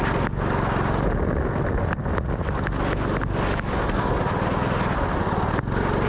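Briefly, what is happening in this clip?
Sprint kart engine running on track, its pitch rising and falling slightly with the throttle, under heavy wind buffeting on the onboard microphone. The sound dips for an instant a few times.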